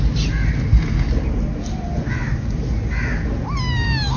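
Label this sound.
kitten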